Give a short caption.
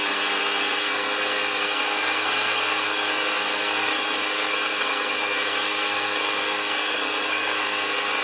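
Briggs & Stratton Quantum single-cylinder engine of a Craftsman push mower running steadily at a constant speed while its RPM is checked. The blade, which had been loose and knocking, is now tightened.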